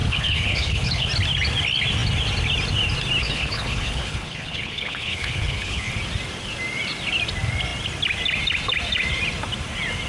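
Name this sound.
bird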